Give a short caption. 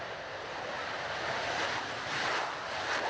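Mitsubishi F-2 fighter's single General Electric F110 turbofan at full afterburner on the takeoff run and climb-out.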